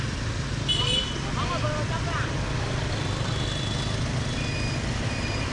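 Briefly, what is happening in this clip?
Motorbike engine running steadily at low speed along a busy street, with surrounding traffic noise and snatches of passers-by's voices.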